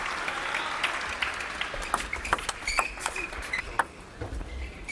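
Arena crowd applauding a point in a table tennis match. After about two seconds the applause thins into scattered claps and sharp clicks, with a few short high squeaks.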